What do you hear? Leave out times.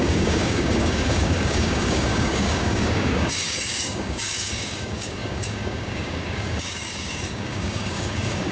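Freight train cars rolling past, loud and steady, with the wheels squealing on the rails in high, shrill surges that come and go.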